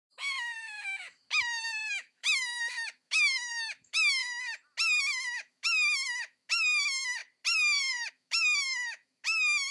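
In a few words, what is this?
hawk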